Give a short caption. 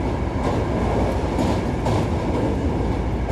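Hankyu 1300 series electric train running steadily.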